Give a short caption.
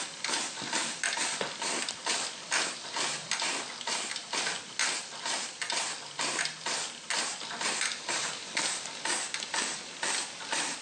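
Fleischmann 135/2 toy steam engine running, its cylinder exhausting steam in a rhythmic chuff with a hiss and mechanical clicking on each stroke.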